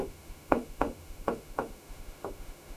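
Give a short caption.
A stylus tapping and clicking on the glass of an interactive display board as handwriting is written on it.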